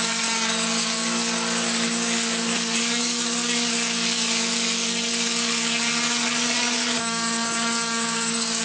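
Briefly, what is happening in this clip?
Multirotor drone's brushless motors and 11-inch propellers humming steadily in flight, with a thin high whine above the hum.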